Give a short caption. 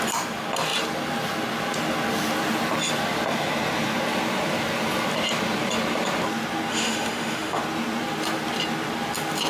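Knife clicking and tapping on a plastic cutting board as raw prawns are cut and cleaned, in irregular sharp knocks, over a steady background hum.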